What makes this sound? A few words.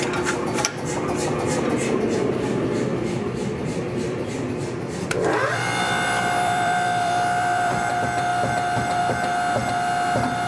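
hydraulic press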